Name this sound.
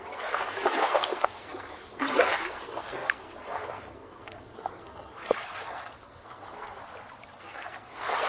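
waves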